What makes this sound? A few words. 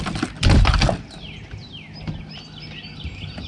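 landing net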